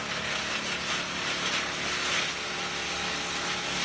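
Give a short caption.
Tow-behind brush chipper's engine running steadily at speed.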